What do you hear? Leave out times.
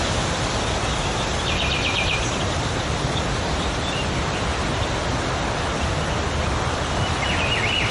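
Wind rustling leaves as a steady hiss, with small songbirds chirping now and then.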